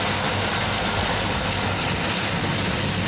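Coconut milk poured in a stream into a hot non-stick pan of fried onion and korma curry paste, sizzling and splashing as it spreads under a spatula. The noise is steady and slowly fades.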